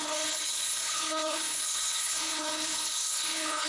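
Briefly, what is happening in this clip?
Electric oscillating cast saw running with a steady high whine as it cuts through a plaster cast.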